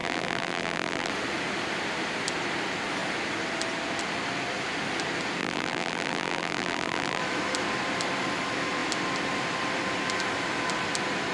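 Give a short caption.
Steady cabin rush of a Boeing 787-8 airliner descending on approach, heard inside the cabin by the window. The Rolls-Royce Trent 1000 engines run at low thrust, with faint whining tones that slowly drift up and down in pitch and scattered light ticks.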